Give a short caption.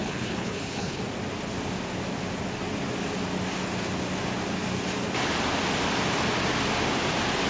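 Steady low drone of a tour boat's engine under rushing wind and water noise.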